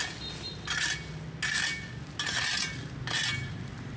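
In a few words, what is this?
scraping tool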